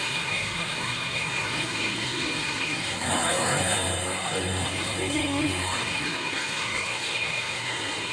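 Hilti TE 800-AVR electric demolition hammer with a pointed chisel bit running and chipping plaster and concrete out of a wall. It is a little louder for a couple of seconds near the middle.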